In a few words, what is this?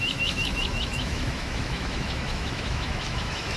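crossing signal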